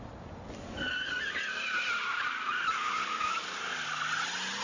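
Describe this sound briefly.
A car's rear tyres squealing as it drifts in circles under wheelspin.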